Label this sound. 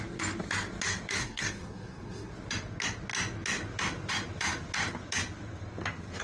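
hammer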